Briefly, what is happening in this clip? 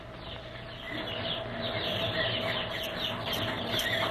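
A flock of pigeons in flight.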